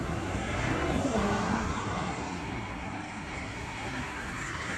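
Tyre and road noise from a Chevrolet Bolt EV electric car, with no engine sound, as it approaches on asphalt and slows to a stop close by. Highway traffic passes behind it, and the noise swells again near the end.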